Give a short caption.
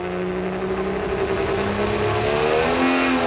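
Dodge Ram diesel pickup under full throttle pulling a sled.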